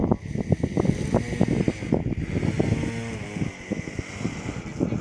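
Wind buffeting the microphone in irregular gusts, over a steady high whine.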